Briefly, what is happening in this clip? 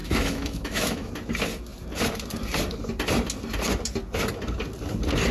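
Sewer inspection camera and its push cable being fed down a drain line, giving a run of irregular clicks, knocks and rattles.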